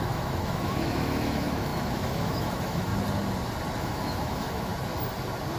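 Squid and shrimp deep-frying in a large wok of hot oil over a gas burner: a steady sizzle over the burner's low rush.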